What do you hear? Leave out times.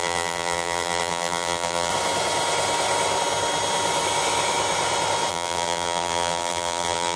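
Bosch belt sander running steadily with a motor whine.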